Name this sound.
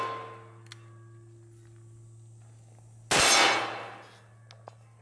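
revolver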